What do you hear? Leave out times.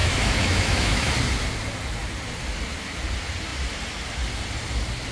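Road traffic on a wet road in the rain.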